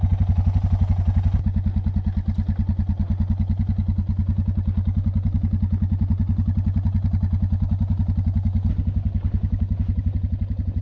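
Dual-sport motorcycle engine running at a low, steady speed on a sandy dirt track, with an even, rapid pulsing beat.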